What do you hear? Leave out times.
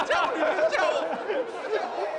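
Several men talking over one another: overlapping conversational chatter.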